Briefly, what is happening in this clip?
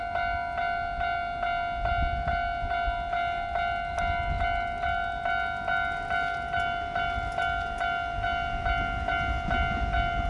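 A Kintetsu train passing over a level crossing, its wheels clacking on the rail joints, while the crossing bell rings.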